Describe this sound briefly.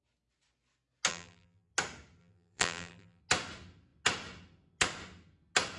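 Hammer blows on a long steel punch driven against the old front spindle of a 1970 Chevy C10, beating the stuck lower ball joint loose.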